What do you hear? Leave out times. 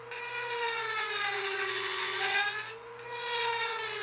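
Craftsman rotary tool with a carbide pine-tree burr grinding cast iron. It runs in three short bursts whose whine falls in pitch.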